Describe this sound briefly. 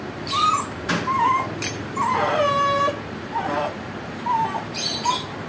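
Puppy whimpering and whining in short high cries, with a couple of longer drawn-out whines, while its freshly cropped ear is being stitched.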